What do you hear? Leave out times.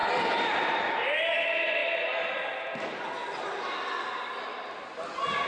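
Children's voices shouting and calling across an echoing sports hall, with the thuds of a football being kicked and bouncing on the wooden floor.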